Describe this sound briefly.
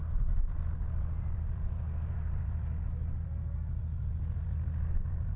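Robinson R44 Raven II helicopter running on the grass with its rotors turning: a steady low throb of the main rotor and its six-cylinder Lycoming engine.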